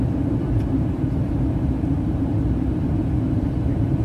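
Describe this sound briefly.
Steady cabin noise inside a Boeing 737-800 on approach: engine and airflow rumble with a strong low hum.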